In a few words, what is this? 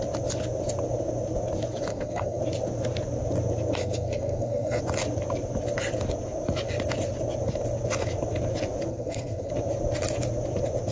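silicone mold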